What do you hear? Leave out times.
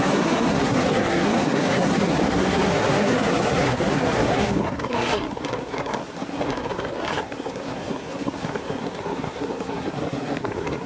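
MRAP fitted with a front mine roller, driving: a steady, loud rumble of engine, tyres and rattling roller.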